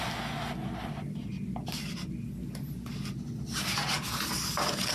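Paper rustling and brushing as a hand slides over and turns the page of a hardcover picture book: soft for about the first second, quieter in the middle, then the page turn from just before four seconds in, with a couple of light taps near the end.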